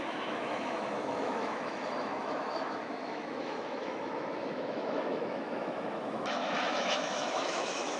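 Embraer C-390 twin-turbofan military transport flying past, its jet engines making a continuous rushing noise. About two-thirds through, the sound abruptly turns brighter and hissier, with the aircraft low with its landing gear down.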